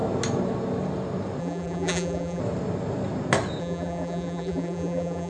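Three light clinks of kitchen utensils against glassware and steel bowls, the last one ringing briefly, over a faint steady hum.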